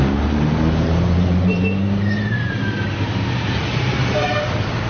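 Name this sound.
passing vehicles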